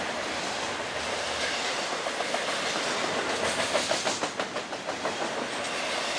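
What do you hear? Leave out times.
Intermodal freight cars, double-stack containers and trailers on flatcars, passing close at speed: a steady rush of steel wheels on rail with rapid clickety-clack over the joints.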